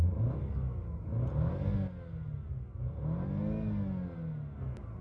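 Car engine being free-revved in park, its pitch climbing and falling several times, the highest rev about three and a half seconds in.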